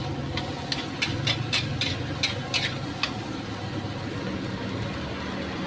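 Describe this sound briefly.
Metal spatula clanking and scraping against a wok in quick repeated strokes as fried rice is tossed, over a steady low rumble.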